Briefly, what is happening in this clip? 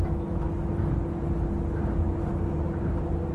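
Hitachi-built Tokyo Monorail Series 1000 car running at a steady speed, heard from inside the car: a continuous low rumble with a steady hum.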